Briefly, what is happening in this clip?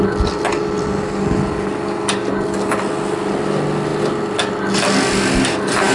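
Computerized flat knitting machine for shoe uppers running, its carriage traversing the needle beds with a steady mechanical hum.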